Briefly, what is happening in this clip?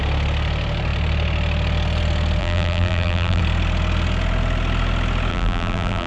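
Tractor engine running steadily as it pulls a laser land leveler across a field.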